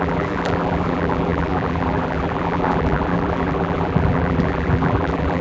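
Steady outdoor city traffic noise, an even low rumble of passing vehicles with no distinct events.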